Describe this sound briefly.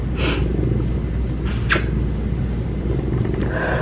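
Domestic cat purring close to the microphone, a steady low rumble.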